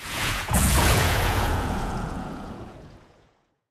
Water Elemantal Magic Skill
elemantal, game-sound, magic, magical, magician, rpg, skill, spell, water, wizard